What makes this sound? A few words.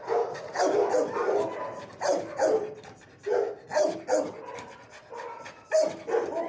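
dog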